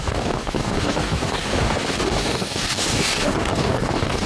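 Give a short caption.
Wind buffeting the microphone over the steady rush of surf breaking on a sandy shore.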